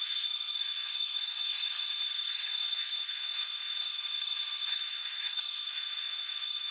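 Vacuum cleaner running steadily, a thin hiss with a high steady whine, sucking broken window glass out of the inside of a car door.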